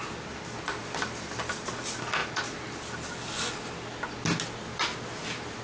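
A few light clicks and knocks of things being handled on a table, the loudest about four and a half seconds in, over a faint steady low hum.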